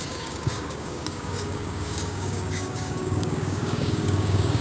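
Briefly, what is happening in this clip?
A few faint clicks and light scrapes of a small steel spoon being handled over a batter bowl.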